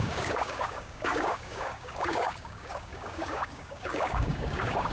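Shallow water lapping and trickling at the shore's edge in irregular splashy washes. A low rumble comes in about four seconds in.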